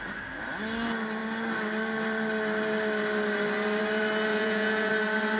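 85cc Yamaha two-stroke dirt-bike engine revved up about half a second in and held at high, steady revs behind the starting gate, waiting for the drop. Other bikes' engines run alongside it.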